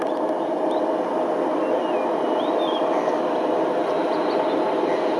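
Jet airliner engines heard from afar as a steady rushing hum with a faint steady tone, beginning to grow louder near the end as a Boeing 767-200 comes in low to land. A few faint bird chirps about one and a half to two and a half seconds in.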